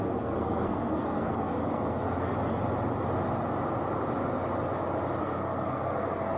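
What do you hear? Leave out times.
Class 43 HST diesel power car running steadily with an engine whine while standing at the platform.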